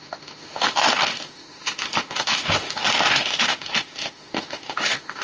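Clear plastic grow bag crinkling as scissors cut down its side, in short irregular snips and rustles.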